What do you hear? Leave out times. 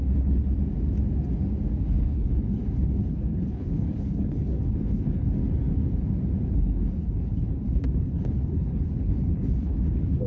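Steady low rumble of an airliner cabin in flight: engine and airflow noise.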